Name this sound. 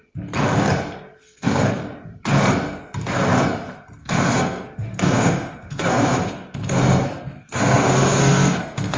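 immersion blender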